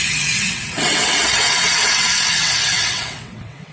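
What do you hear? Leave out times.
Steam wand of a Welhome Pro single espresso machine being flushed before steaming milk.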